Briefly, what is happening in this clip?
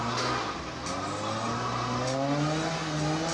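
Toyota 2JZ inline-six in a small pickup tow truck revving hard under load, its pitch rising and falling over and over as it strains against the tow.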